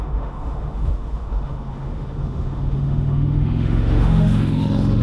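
Motorcycle engine closing in from behind to overtake, its note growing steadily louder from about two and a half seconds in. Underneath runs steady wind and road noise inside a 1999 Jeep Wrangler TJ cabin with the windows down.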